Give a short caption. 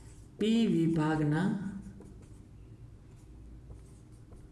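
Dry-erase marker scratching on a whiteboard as words are written out by hand, in short faint strokes.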